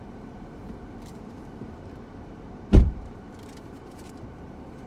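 Steady low rumble heard from inside a car's cabin in an automated car wash, with one loud, short thump about three seconds in.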